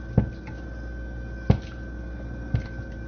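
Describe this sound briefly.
Scattered light clicks and knocks of a utensil against a cooking pot, eight or so at irregular intervals, over a steady background hum with a faint high whine.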